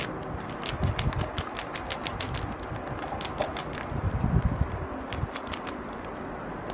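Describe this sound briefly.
Soft, quick, irregular clicks and taps of a small plastic packet being shaken and tapped against a small plastic cup to get powdered food colouring out.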